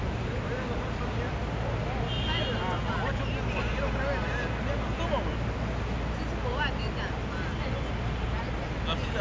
Midtown, New York, NY, USA - In front of the apple store
Saturday afternoon
sitting in front of the Apple store besides the fountain
tourists talking